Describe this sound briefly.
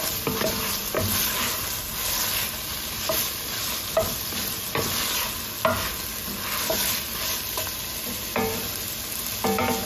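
Chopped vegetables with tomato paste sizzling in hot oil in an enamelled cast-iron Dutch oven while a wooden spoon stirs them, with frequent short scrapes and taps of the spoon against the pot.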